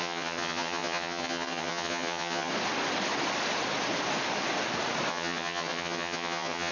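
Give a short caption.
Whitewater rapids rushing and churning in a steady, loud roar of water.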